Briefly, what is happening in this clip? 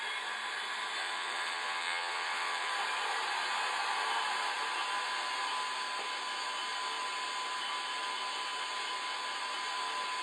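Sound module in a Tamiya Scania RC truck playing a simulated diesel truck engine through its small speaker, running steadily and buzzy.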